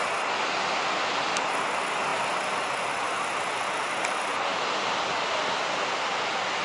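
Steady, even roar of heavy ocean surf breaking below the cliffs.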